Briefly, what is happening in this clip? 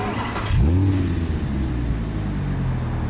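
Audi R8 V10 cold start.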